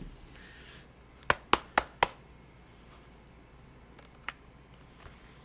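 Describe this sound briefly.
Hand sanding of a foam costume piece.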